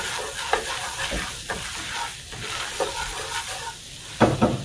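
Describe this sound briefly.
Whisk stirring a bubbling butter-and-flour roux in a nonstick pan: faint scraping with a soft sizzle.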